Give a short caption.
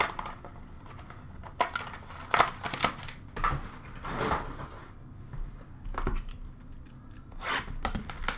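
Clear plastic wrapping crinkling and tearing in short irregular bursts as trading card boxes and packs are unwrapped and handled.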